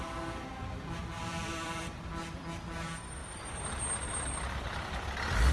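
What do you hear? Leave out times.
Lorry air horns blowing.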